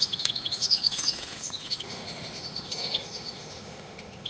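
European goldfinches twittering: quick, high chirps and trills, busiest in the first two and a half seconds and sparser after, with a couple of light clicks in the first second or so.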